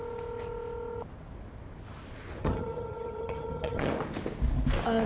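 Phone ringback tone heard through a mobile handset: two rings, each about a second and a half long, the second cut short. Near the end come knocks and a thunk from an office chair being pushed back.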